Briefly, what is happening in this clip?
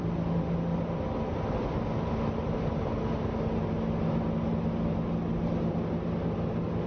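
Cummins L9 straight-six diesel of a New Flyer XD40 transit bus heard from inside the passenger cabin, running steadily with a low drone and road noise while the bus is under way.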